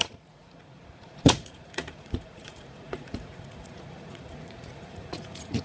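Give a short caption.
A bunch of keys hanging in a travel trailer's door lock jangling as the door is handled, with a series of sharp clicks and knocks.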